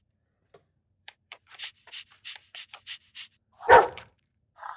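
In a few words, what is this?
dog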